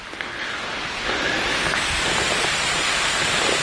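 Steady rushing of a stream swollen by two days of hard rain, fading in over the first second, with a couple of faint ticks.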